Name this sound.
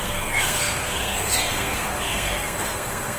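birds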